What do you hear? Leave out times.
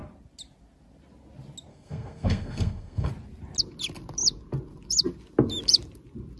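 Newly hatched bird chick peeping.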